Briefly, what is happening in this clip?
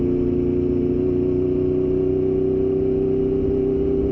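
Aprilia RSV4 Factory's V4 engine running under way at steady revs, with wind noise over the microphone.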